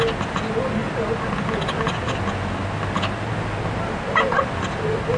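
Wood pigeon cooing in a run of soft, low, rounded coos, with a tabby cat chattering its teeth at it in faint quick clicks. The loudest sounds are two sharp chirps from the cat a little past the middle.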